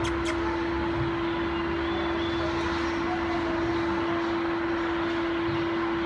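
Steady machine hum with one constant mid-pitched tone over an even rushing noise, unchanging throughout; a few sharp clicks in the first half second.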